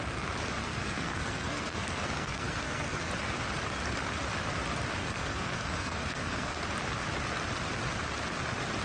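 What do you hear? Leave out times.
Steady rain falling, an even hiss with a few sharp ticks scattered through it.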